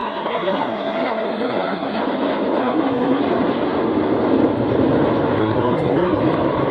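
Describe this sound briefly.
Jet noise from a six-ship formation of F-5E Tiger II fighters, each with two J85 turbojets, flying past.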